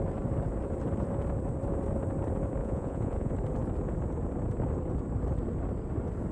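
Steady wind rumble on the microphone from riding along a paved path, with a faint steady hum that fades out about four and a half seconds in.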